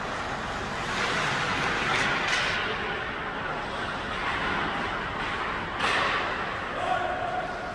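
Ice hockey game in an indoor rink: a steady din of indistinct voices and arena noise, with a couple of sharper knocks about two and a half and six seconds in.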